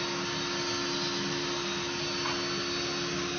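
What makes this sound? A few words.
machine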